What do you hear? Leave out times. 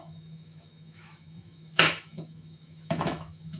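Chef's knife slicing a cucumber on a wooden chopping board.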